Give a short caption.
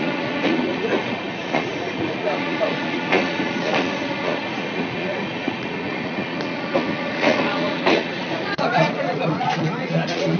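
A train running at speed, heard from the open door of a moving passenger coach.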